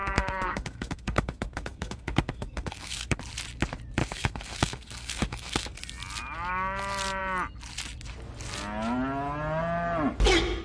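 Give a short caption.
Cows mooing: several drawn-out moos, one rising in pitch, with rapid runs of sharp clicks and knocks between them and a heavy thump shortly before the last moo.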